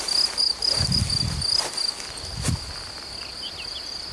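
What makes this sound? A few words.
insect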